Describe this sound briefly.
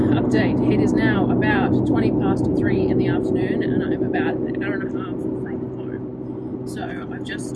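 Steady drone of a car's engine and tyres heard inside the moving cabin, with a woman's voice over it.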